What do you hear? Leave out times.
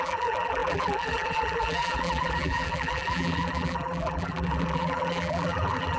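A 1/8-scale RC hydroplane's motor running at full speed across the water. It makes a high-pitched whine whose pitch wavers up and down as the boat runs and turns.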